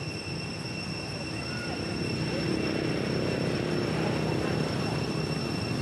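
Distant engine rumble that swells about two and a half seconds in, over a steady high-pitched whine and a few faint chirps.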